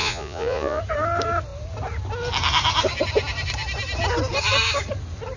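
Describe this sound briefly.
A flock of chickens clucking and calling almost without pause while they peck at watermelon, with goats bleating among them now and then.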